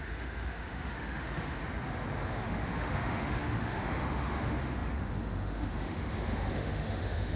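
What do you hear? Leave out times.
Road traffic on a town street: cars passing.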